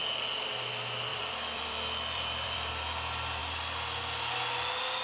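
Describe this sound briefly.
Electric power saw running steadily through a cut in a wooden panel, with a steady whine over the cutting noise.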